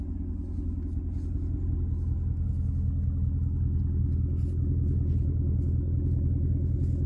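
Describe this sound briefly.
Ford Mustang Mach 1's 5.0-litre V8 idling steadily through a REMUS cat-back exhaust with its valves fully open.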